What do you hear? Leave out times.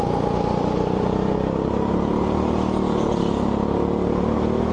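Petrol go-kart engine heard onboard, running hard for the whole lap, its pitch rising and falling as the driver accelerates and lifts through the corners. Short high squeals from the tyres come now and then in the bends.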